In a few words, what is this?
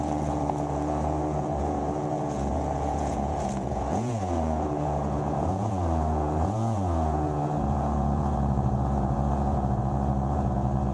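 model airboat engine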